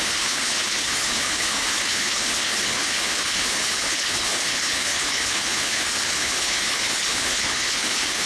Soundscapes > Nature
Field recording of cascading water at Erawan Waterfall in Thailand. Strong water flow with natural forest ambiance.